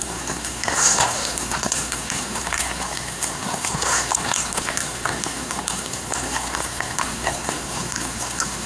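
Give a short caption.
A Xoloitzcuintli dog eating chopped vegetables from a bowl, with wet chewing and mouthing full of short, irregular clicks. The old dog has only four fangs left, so his food is chopped up for him.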